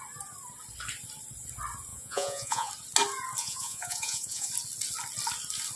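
Sliced onions and green chillies sizzling in hot oil in a nonstick kadai, with a spatula stirring and scraping against the pan from about two seconds in.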